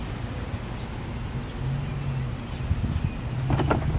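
Low outdoor background noise: a faint low rumble and hum, with a few small clicks shortly before the end.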